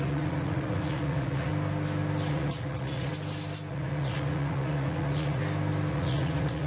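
Microwave oven running with a steady electrical hum while it heats milk. Small birds chirp briefly several times in the background, each chirp falling in pitch.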